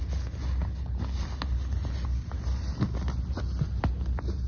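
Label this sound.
duck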